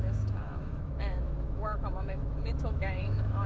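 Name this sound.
vehicle interior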